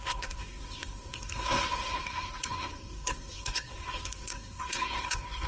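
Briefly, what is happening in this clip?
A steel cleaver chopping the tips off snail shells on a wooden chopping block.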